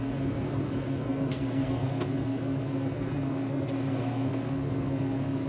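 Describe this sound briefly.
A steady mechanical hum that holds one level throughout, with a dozen or so sharp clicks and knocks scattered through it.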